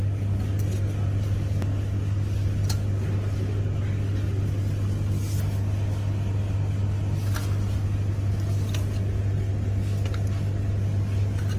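A steady low hum, with a few light clicks and taps as the fuser heat roller's drive gear and bearing are handled.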